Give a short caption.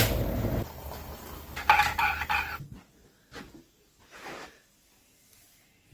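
Kitchen sounds: an electric kettle's switch clicks.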